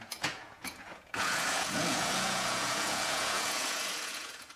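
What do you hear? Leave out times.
Electric carving knife running, its reciprocating blades sawing through the crisp crust of a freshly baked boule. A few knocks of handling come first.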